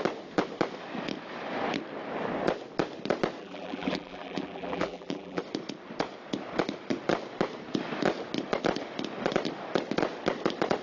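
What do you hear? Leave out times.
A 1500-gram, 72-shot finale cake of consumer fireworks firing.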